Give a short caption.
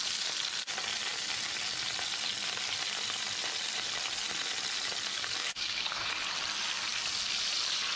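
A few sharp taps of a chef's knife chopping garlic on a wooden board.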